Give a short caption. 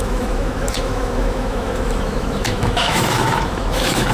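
Honeybees buzzing steadily, with several sharp snips of pruning shears cutting dry twigs.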